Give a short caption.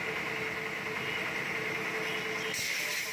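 Steady mechanical hum with a faint constant tone.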